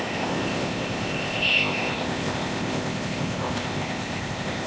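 Steady running noise inside the cabin of a double-deck Shinkansen bullet train at speed: an even low rumble with a faint high tone that swells briefly a little under two seconds in.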